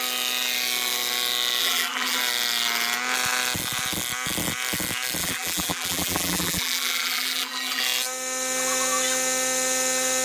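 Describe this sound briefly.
Combination planer-thicknesser running with a steady whine as its cutterhead planes pine boards.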